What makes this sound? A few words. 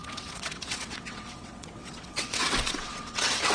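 tissue paper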